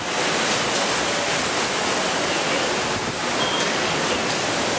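Hurricane wind and heavy rain: a steady rushing noise that holds at the same level throughout.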